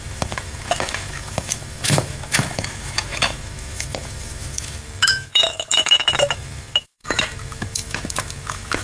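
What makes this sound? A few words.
tableware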